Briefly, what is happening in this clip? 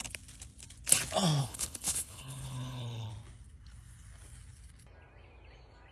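A few light clicks and rustles of hands working among zucchini leaves and stems.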